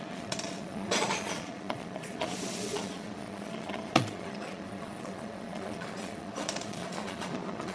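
Small hand screwdriver clicking and scraping on the screws of a touch-panel circuit board in a plastic printer housing, with one sharper click about three and a half seconds in, over a steady low hum.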